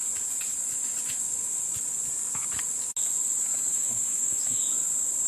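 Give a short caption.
A steady, high-pitched drone of forest insects, with scattered light clicks and rustles.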